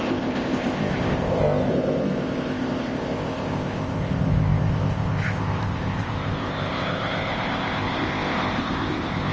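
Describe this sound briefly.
DAF XF95 530 truck's diesel engine running through a loud aftermarket exhaust.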